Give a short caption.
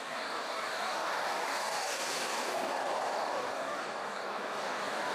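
MAN tractor unit with a curtain-sided trailer driving past at low speed.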